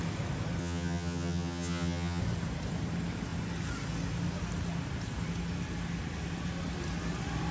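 Steady low engine-like rumble with a constant hum.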